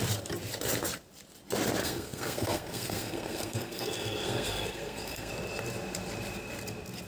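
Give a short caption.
Rustling and crinkling of waterproof bag fabric being handled and pushed into place under a sewing machine's presser foot, with scattered light knocks and clicks.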